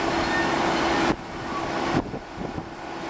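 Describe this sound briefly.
Ship's deck crane machinery running with a steady whining hum under broad mechanical noise, as the crane lowers a clamshell grab into a bulk hold. The sound breaks off and resumes abruptly several times.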